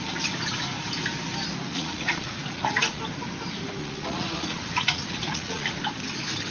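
Water dripping and splashing lightly in a large stainless steel bowl as noodles soaking in cold water are handled by hand, with scattered small drips and clicks.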